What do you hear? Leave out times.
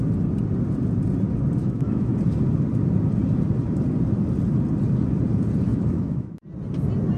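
Steady cabin noise of an Airbus A330-200 airliner in flight, a low engine and airflow rush heard inside the cabin.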